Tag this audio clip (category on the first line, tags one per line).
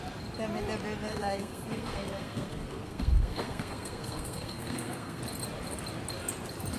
Soundscapes > Urban
recording
park
walk
field